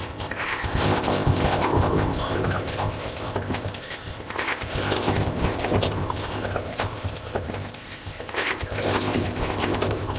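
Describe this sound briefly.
Fully automatic plug crimping machine line running.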